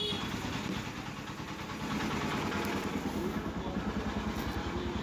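A steady, evenly pulsing low throb of an idling engine, with a single click about a second in.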